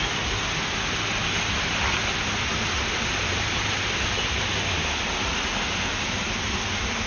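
Steady rush of water flowing through a stone-walled irrigation channel.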